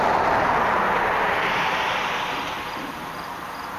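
A passing road vehicle: a rushing noise, loudest in the first second, then fading away over the next two seconds.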